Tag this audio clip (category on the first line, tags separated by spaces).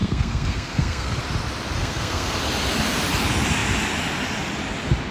Sound effects > Vehicles
car drive engine hervanta outdoor road tampere